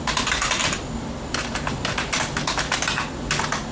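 Typing on a computer keyboard: quick runs of keystrokes with a short pause about a second in.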